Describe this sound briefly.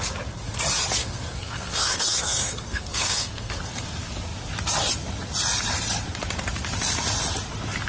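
Thin jet of water from a hose-fed spray hissing and splashing onto wet paving in irregular bursts, with dogs moving about in it.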